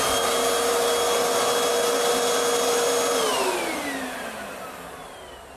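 Hoover WindTunnel 3 upright vacuum running with a steady motor whine, then switched off about three seconds in, its whine falling in pitch and fading as the motor winds down.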